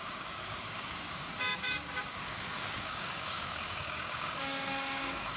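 School buses driving past on a wet road, engines running over a steady tyre hiss. There are a few short horn toots about two seconds in and a longer horn toot near the end.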